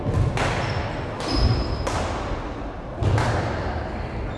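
Three sharp badminton racket hits on a shuttlecock, each ringing out in the large sports hall, with short high squeaks of shoes on the court floor.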